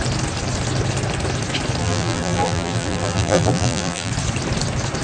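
Coconut-milk curry sauce simmering faintly in a pan, with a couple of soft knocks a little past halfway as bell pepper pieces are dropped in.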